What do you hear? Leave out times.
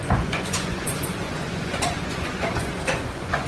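Scattered light clicks and taps, irregular and of varying strength, as small parts and tools are handled at a ceiling fan's motor and switch housing during a capacitor repair.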